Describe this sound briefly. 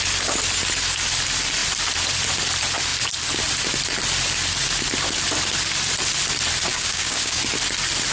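Steady rain falling, an even hiss with many individual drops striking a surface, a few louder drips standing out among them. A faint low rumble runs underneath.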